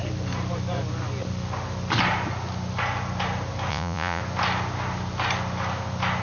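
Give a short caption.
A lineman climbing a vertical string of porcelain insulator discs, boots and hands knocking on the porcelain: two louder clanks with a ringing tail.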